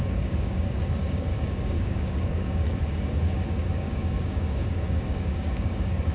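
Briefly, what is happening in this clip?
Steady cabin drone of an Embraer ERJ145 taxiing on the ground: a deep, even rumble with a few faint steady whining tones above it from its rear-mounted Rolls-Royce AE3007 turbofans running at a constant setting.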